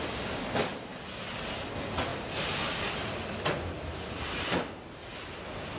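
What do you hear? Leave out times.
Freight train of autorack cars rolling past close by: a steady rumble and rush of steel wheels on the rails. Four sharp clanks stand out.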